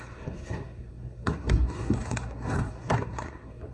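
Hands handling snack packaging in a cardboard box: short rustles and light knocks as a cardboard biscuit box is lifted out, with one sharper click late on.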